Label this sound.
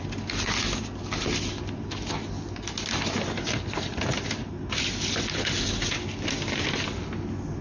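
paper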